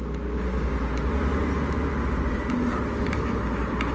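Low, steady rumble of passing road traffic, swelling slightly near the end, with a few faint clicks.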